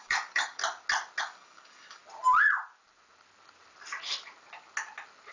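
African grey parrot calling: a quick run of about seven short, harsh calls, then a loud rising whistle about two and a half seconds in, followed by a few softer calls.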